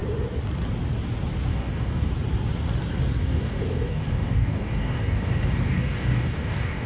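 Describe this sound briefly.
City road traffic.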